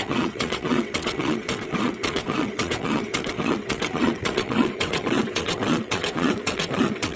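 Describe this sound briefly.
Old stationary diesel engine with heavy flywheels running at a slow, steady beat with the ticking of its valve and fuel gear.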